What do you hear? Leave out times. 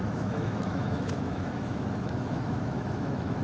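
Steady low mechanical rumble.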